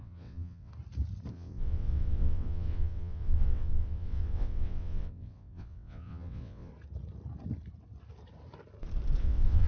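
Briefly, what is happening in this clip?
Wind buffeting the microphone in long stretches of heavy low rumble that start and stop abruptly, with rustling of camouflage netting and dry brush and scattered footsteps and clicks.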